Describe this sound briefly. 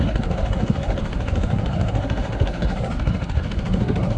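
Wind buffeting the microphone, a continuous rumble with rapid crackle, over choppy river water, with a faint steady hum underneath.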